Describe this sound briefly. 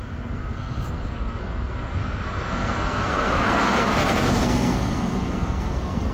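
A vehicle driving past close by.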